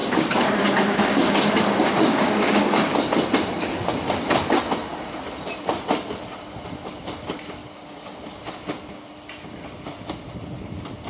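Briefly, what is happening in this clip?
Island Line Class 483 electric trains (ex-London Underground 1938 stock) running past, their wheels clicking over rail joints.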